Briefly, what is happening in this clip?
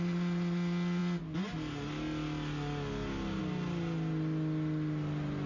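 Turbocharged Opala race car engine running loud at high revs.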